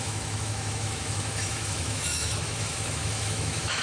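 Kitchen exhaust fan running with a steady low drone. A short noisy scrape comes near the end.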